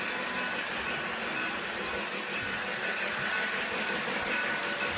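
Lionel model train running along its track: a steady electric motor whir and wheel rumble, with faint clicks in the middle.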